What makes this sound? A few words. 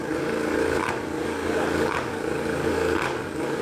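motorcycle engine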